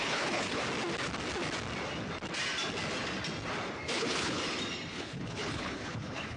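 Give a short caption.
A furnished room mock-up being shaken on an earthquake shake table: a loud rumbling and rattling with many crashes as shelf contents, a wall picture and furniture fall.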